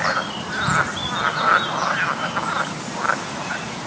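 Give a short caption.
A chorus of frogs croaking: many short, quick croaks overlapping one another.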